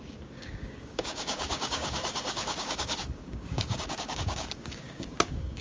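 A clear stamp on an acrylic block being scrubbed rapidly back and forth on a stamp-scrubber pad for about two seconds, to clean the ink off it. Two sharp clicks come near the end.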